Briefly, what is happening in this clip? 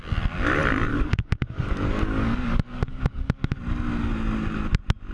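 Motocross dirt bike engine revving hard, its pitch climbing and falling over and over as the rider works the throttle and shifts through the gears around the track. A heavy wind rumble sits on the microphone underneath.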